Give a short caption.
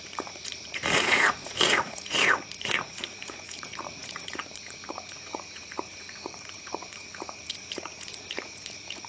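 Close-miked ASMR mouth sounds.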